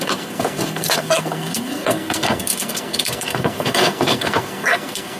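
Irregular sharp clicks and knocks of metal tools handled on a wooden workbench: a torch cylinder set down and a bench vise's handle cranked to clamp a blade. A faint low hum runs underneath and rises in pitch about one and a half seconds in.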